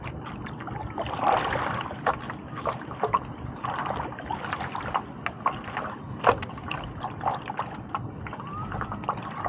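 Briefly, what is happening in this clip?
Stand-up paddle blade dipping and pulling through the water, with irregular splashing and water trickling off the blade between strokes.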